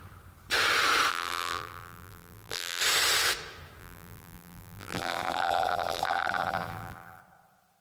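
A man breathing heavily: long, noisy breaths about two seconds apart, the last a longer sigh with some voice in it that fades out. A faint low hum runs underneath.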